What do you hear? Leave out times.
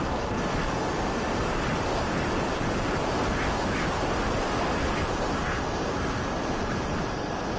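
Heavy wind rushing over an RC plane's onboard camera in flight.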